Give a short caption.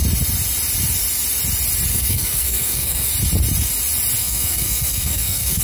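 TechnoAlpin V2 lance snowgun making snow: a steady high hiss of water and air jetting from the nozzles at the top of the lance, with irregular low rumbles coming and going.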